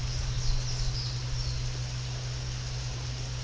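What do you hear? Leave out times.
Outdoor garden ambience: a steady low rumble under a soft hiss.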